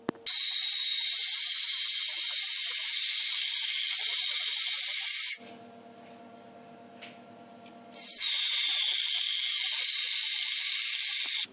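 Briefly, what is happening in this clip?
Ultrasonic probe sonicator with its horn in a beaker of dark catalyst ink, dispersing the ink with a loud, high-pitched hissing screech.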